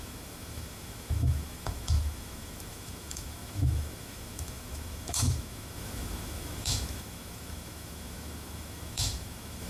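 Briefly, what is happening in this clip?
Snap-fit plastic parts of an HG 1/144 Gundam Aerial model kit being pressed together by hand.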